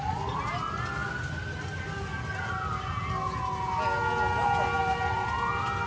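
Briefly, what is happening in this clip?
A siren wailing in a slow, regular cycle. Its pitch climbs quickly.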